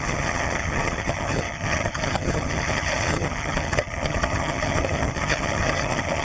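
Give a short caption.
Skis running fast over packed snow, heard from right on the ski: a steady, loud scraping hiss and rumble with constant chatter, and a couple of brief dips where the noise drops away.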